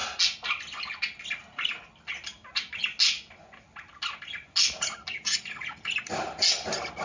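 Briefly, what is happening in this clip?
Budgerigars chirping and chattering in quick, irregular bursts, with many short clicks among the calls.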